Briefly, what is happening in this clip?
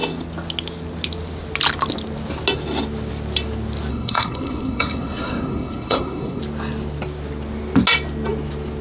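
Metal ladle clinking and scraping in a metal stew pot and bowls as broth is ladled out, in scattered short knocks with small splashes.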